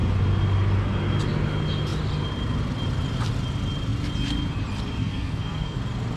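Road traffic: motor vehicle engines running close by, with a low hum that steps up in pitch about a second in.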